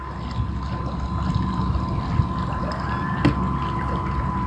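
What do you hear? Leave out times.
Remote-control carp bait boat running on its electric motors across calm water: a steady thin hum over a low wash of water from its wake, growing a little louder as the boat comes closer.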